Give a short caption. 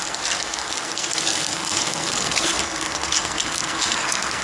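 Wet snow mixed with rain falling, a steady hiss over wet pavement with many irregular sharp ticks of drops landing close by.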